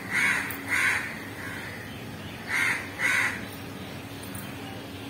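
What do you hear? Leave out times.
A crow cawing.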